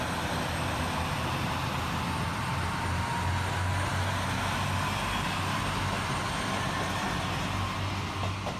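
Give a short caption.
JR Kyushu KiHa 220 diesel railcar's engine running as it moves off.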